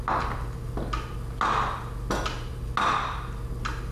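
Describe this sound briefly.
Hammer blows on metal.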